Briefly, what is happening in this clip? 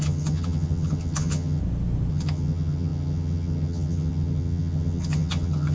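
Computer keyboard typing in short bursts of keystrokes, separated by pauses, over a steady low hum.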